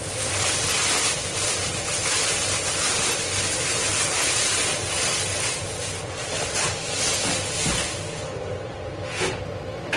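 Plastic bubble wrap rustling and crinkling as it is handled and pulled away, with scattered short crackles; it goes quieter near the end.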